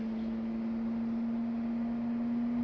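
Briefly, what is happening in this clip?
Lamborghini Aventador SVJ's V12 through a Gintani aftermarket exhaust, heard from a following car.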